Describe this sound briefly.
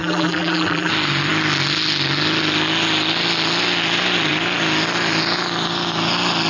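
John Deere 4440 Pro Stock pulling tractor's diesel engine at full power, hauling the weight-transfer sled down the track.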